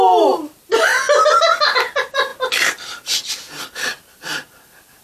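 People laughing while eating cheese corn puffs: a loud, drawn-out cry whose pitch rises and then falls, then laughter in quick pulses that dies away over about four seconds.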